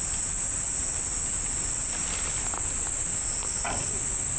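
Steady, high-pitched chorus of insects buzzing in the undergrowth, with a couple of faint brief rustles about three and four seconds in.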